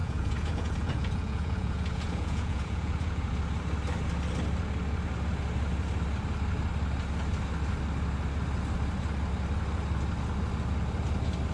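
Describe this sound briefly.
Truck engine idling steadily, a constant low hum with no revving.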